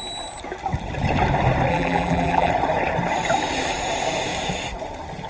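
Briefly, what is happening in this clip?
Scuba regulator heard underwater.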